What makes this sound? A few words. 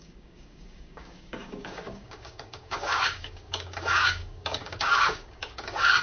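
hand plane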